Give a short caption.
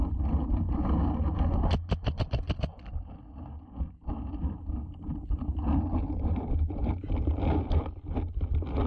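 Heavy rumbling wind buffeting and knocking handling noise on a fast-moving camera.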